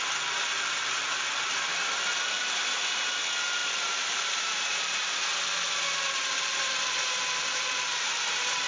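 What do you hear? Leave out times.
3/8-inch electric hand drill running a 3/16-inch bit through the chassis tubes. The motor whine sags slowly in pitch as the bit bears down and climbs back as it frees up.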